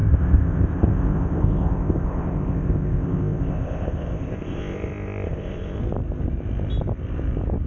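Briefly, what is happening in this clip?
Wind rumbling on the microphone of a car-mounted camera while driving in city traffic, over road and engine noise. Engines of nearby vehicles come and go.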